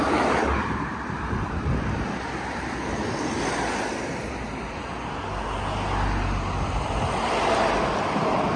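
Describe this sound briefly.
Road traffic passing along a street: vehicles swell and fade by several times.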